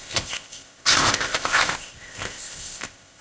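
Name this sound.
paper bag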